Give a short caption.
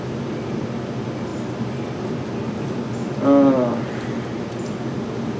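Steady background hum of backyard ambience.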